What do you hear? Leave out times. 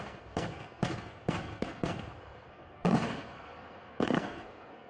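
Daytime fireworks display.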